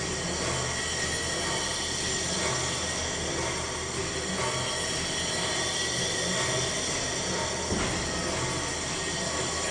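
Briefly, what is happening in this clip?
Large triple-expansion pumping engine turning over slowly on compressed air instead of steam, a steady mechanical running noise with no sharp knocks.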